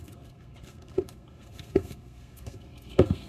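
Plastic cling wrap crinkling as it is stretched and pressed over a stainless steel pan, with a few sharp crackles or taps spaced unevenly, the loudest near the end.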